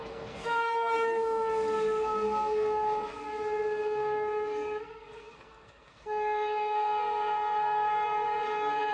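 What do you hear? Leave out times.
Indian Railways WDG3 diesel locomotive sounding its horn in long, repeated blasts as it approaches at speed.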